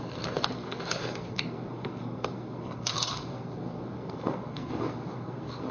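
A plastic snack-chip bag crinkling as it is handled, and crunchy chips being bitten and chewed, with a louder burst of crackle about three seconds in.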